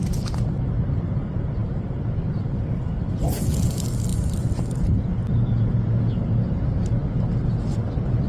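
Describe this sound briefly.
Wind buffeting a phone's microphone: a steady low rumble.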